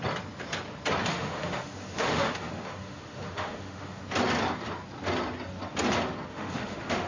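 Komatsu PC220 hydraulic excavator's diesel engine running steadily as the boom and bucket move, with loud noisy surges about once a second over the engine's hum.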